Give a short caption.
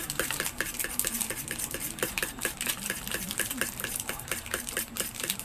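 Spoon stirring and scraping a flour batter in a plastic mixing bowl: quick, repeated scrapes and taps against the bowl.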